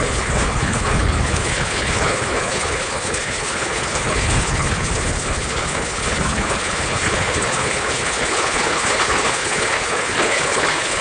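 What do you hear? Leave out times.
Heavy rain pouring steadily in a dense, even hiss. A few brief low rumbles rise under it.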